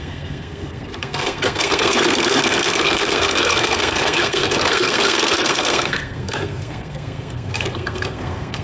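A black domestic sewing machine running at speed for about five seconds, a rapid even clatter of the needle stitching trim onto fabric, then stopping. A few single clicks follow as the fabric is handled.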